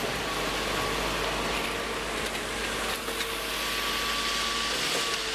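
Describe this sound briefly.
Concrete pump and transit mixer truck running steadily while pumping concrete, with a steady mechanical whine that shifts in pitch a few times.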